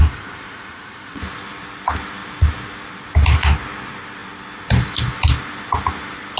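Keystrokes on a computer keyboard as text is typed in letter by letter: single clicks and short quick runs of clicks with pauses between them.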